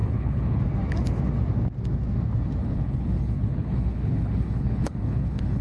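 Cabin running noise of an N700 series Shinkansen under way: a steady, loud low rumble, with a few brief clicks scattered through it.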